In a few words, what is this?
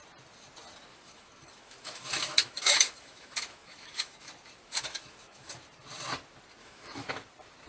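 chainsaw pull-start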